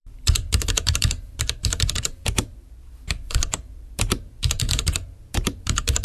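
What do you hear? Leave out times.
Typing on a low-profile mechanical keyboard with Cherry MX Red linear switches and 3D-printed PLA keycaps, in quick bursts of keystrokes with short pauses between.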